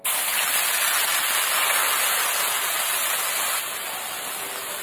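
Puffed-rice (muri) batter sizzling loudly as it hits smoking-hot refined oil in a flat pan (chatu). The sizzle starts suddenly about a quarter second in and eases a little just before the four-second mark.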